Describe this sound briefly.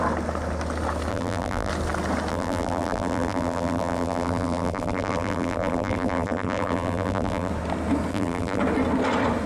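Tata Hitachi 220 excavator's diesel engine running steadily under load while its bucket digs into a rocky hillside.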